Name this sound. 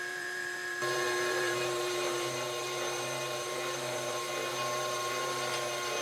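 CNC router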